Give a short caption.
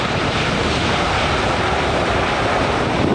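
Steady rushing noise of a jet airliner's engines on landing approach, mixed with wind buffeting the microphone.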